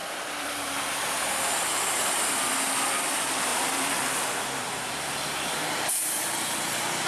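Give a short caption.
Traffic on a hill hairpin bend: motorcycle, car and heavy-vehicle engines passing, with horns honking.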